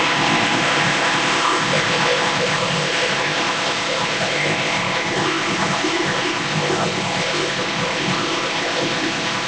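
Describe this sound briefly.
Large eight-rotor camera drone hovering, its propellers giving a steady multi-tone whine and buzz. The pitch wavers briefly a couple of times as the motors change speed.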